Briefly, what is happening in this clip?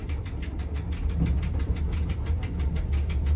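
Rigi mountain railway electric rack train running slowly, heard from inside the driver's cab: a steady low rumble with a fast, even ticking.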